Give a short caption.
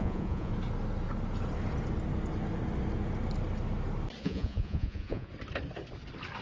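Fishing boat running, a steady low rumble of engine and water along the hull.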